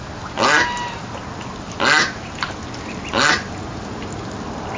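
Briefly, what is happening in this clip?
Domestic ducks quacking: about a dozen short, sharp quacks, often in twos and threes.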